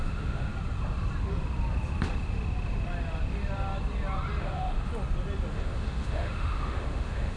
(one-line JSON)
{"title": "Qingnian Park, Wanhua Dist., Taipei City - in the Park", "date": "2017-04-28 15:34:00", "description": "in the Park, The pupils are practicing against baseball, birds sound, traffic sound", "latitude": "25.02", "longitude": "121.50", "altitude": "16", "timezone": "Asia/Taipei"}